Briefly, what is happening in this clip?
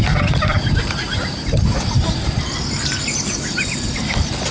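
Farmyard poultry calling.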